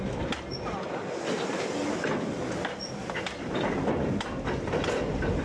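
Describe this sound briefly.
A long rake of Hanson JHA bogie aggregate hopper wagons rolling past close by: a steady rumble broken by irregular clanks and clicks of the wheels on the track, with brief faint wheel squeals.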